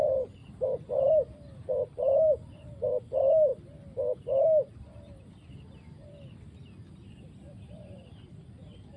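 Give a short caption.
Spotted dove cooing.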